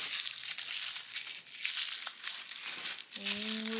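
Tissue paper crinkling and rustling continuously as hands unwrap a small toy accessory from it. A voice starts near the end.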